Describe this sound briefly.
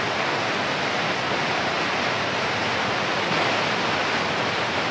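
Mountain stream cascading over boulders in small waterfalls: a steady, even rush of white water.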